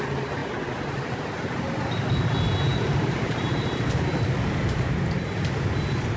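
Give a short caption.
Busy street traffic, mostly motorbikes running past with a steady engine hum.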